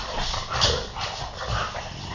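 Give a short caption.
A bullmastiff and an English bulldog play-fighting: the dogs' breathing and mouthing noises mixed with scuffling and many short clicks and knocks of paws and claws on a laminate floor.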